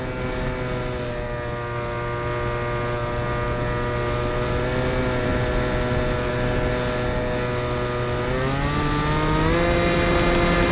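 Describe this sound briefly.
Motor of a depron foam RC model F-22, heard from a camera on board in flight: a steady whine over rushing air.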